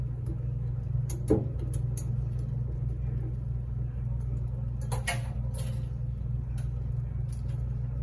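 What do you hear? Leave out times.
Light clicks and taps of cooking utensils against cookware.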